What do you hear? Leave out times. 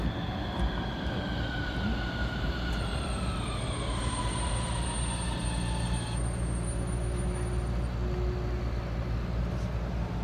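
Portram light-rail tram passing close by.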